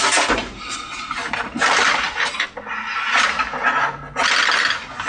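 Handling noise from the plastic carousel base and hand tools being moved on a workbench: a few short scraping and clattering sounds spread over several seconds.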